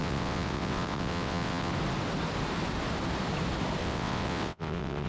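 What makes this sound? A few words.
waterfall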